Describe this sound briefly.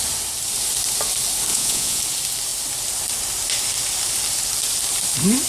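Beef pieces sizzling in hot oil in a Lodge cast iron wok, with a metal spatula clicking and scraping against the iron as they are stirred.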